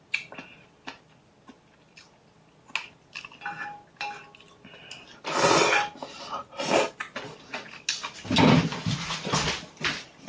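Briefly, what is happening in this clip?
A person slurping ramen noodles from a pot and chewing, in several short noisy bursts with pauses between them.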